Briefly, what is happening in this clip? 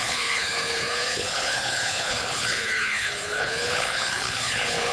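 Thunder Tiger Titan X50 nitro RC helicopter flying 3D aerobatics.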